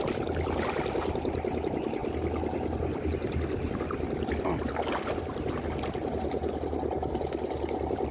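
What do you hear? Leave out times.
A steady mechanical drone with a low hum, like a running motor, with a few faint clicks.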